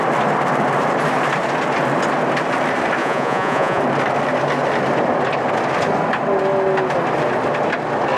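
Audi 80 quattro rally car driving fast on a gravel stage: a loud, steady engine-and-road din heard inside the cabin, with gravel and stones repeatedly ticking and pinging against the car's underside.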